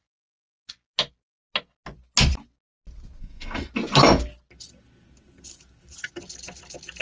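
Hard objects being handled on a workbench: a run of separate clicks and knocks, the loudest about four seconds in, then light scraping and rustling near the end.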